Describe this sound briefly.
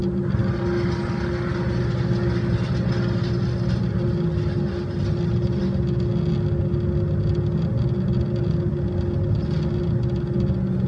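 Bucket truck's engine running steadily, powering the aerial lift.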